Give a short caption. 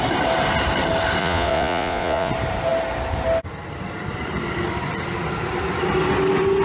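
Seibu 20000 series electric commuter trains running: the traction motor whine rises in pitch as a train moves off, over wheel-on-rail running noise.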